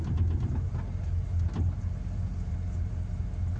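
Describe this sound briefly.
12-inch gauge miniature railway locomotive running along the track: a steady low engine drone.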